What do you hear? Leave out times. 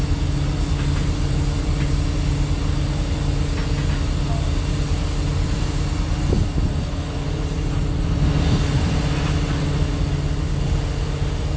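Diesel engine of a mobile crane running steadily at a constant pitch.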